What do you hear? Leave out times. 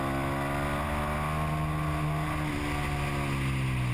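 KTM Super Duke's V-twin engine at full race pace on track, its pitch climbing under acceleration and falling away into the corners several times over, with sudden breaks in the pitch a few times. Wind rush on the low-mounted camera runs under the engine.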